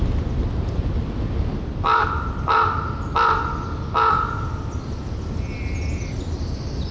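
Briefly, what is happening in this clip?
Common raven calling: two series of four short calls.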